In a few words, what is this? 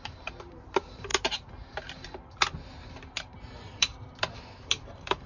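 circlip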